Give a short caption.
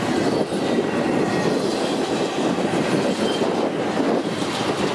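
A double-stacked intermodal container train's well cars rolling past: a steady, loud rush of steel wheels on rail, with a faint high wavering wheel squeal above it.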